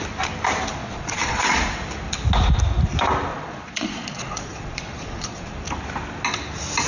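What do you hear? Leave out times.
Chopsticks and a metal spoon clicking and scraping against ceramic plates and bowls while serving food.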